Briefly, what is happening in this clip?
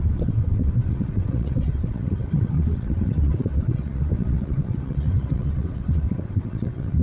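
Steady low rumble of a car's engine and tyres heard from inside the cabin while driving slowly along a village road.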